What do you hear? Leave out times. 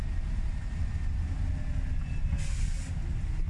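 Inside a Scania L94UB single-deck bus on the move: a steady low rumble from the engine and road.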